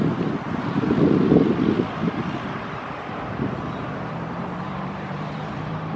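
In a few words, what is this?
wind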